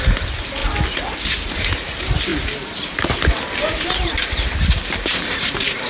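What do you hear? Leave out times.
Steady high-pitched drone of insects, with scattered clicks and footsteps of someone walking.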